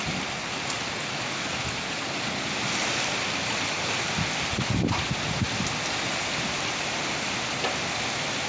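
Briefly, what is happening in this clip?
Steady hiss of heavy, wind-driven hurricane rain falling on a street and lawns.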